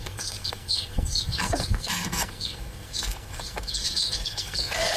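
Small birds chirping repeatedly in short high notes. There is a short hiss about two seconds in and a brief pitched animal call near the end.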